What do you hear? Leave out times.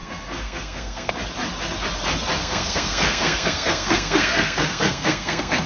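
Coal-fired 2-6-2T narrow-gauge steam locomotive passing close with steam hissing.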